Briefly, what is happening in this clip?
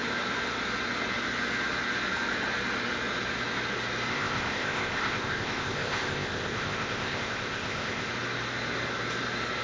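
Steady machine whir and hum with a few fixed whining tones and a low drone, unchanging in level.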